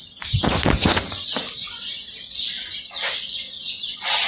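Hands pressing and handling a craft foam sheet on a table: a sharp knock about half a second in and a short rustling swish near the end. Steady high bird chirping runs underneath.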